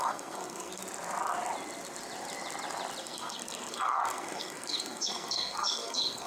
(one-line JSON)
{"title": "Stabulankiai, Lithuania, frog bubbles", "date": "2020-05-04 17:20:00", "description": "omni microphones just over the water...frogs eggs bubbling and tadpoles churning in the water", "latitude": "55.52", "longitude": "25.45", "altitude": "168", "timezone": "Europe/Vilnius"}